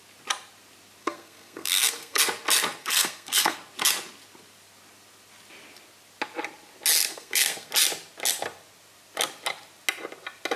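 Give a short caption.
Socket ratchet clicking as the flyscreen's mounting bolts are run in.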